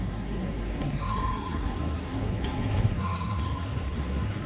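Electric bell ringing twice, a steady two-tone ring about two seconds apart, as someone keeps pressing its button. A few light metal clinks and a low steady rumble sound underneath.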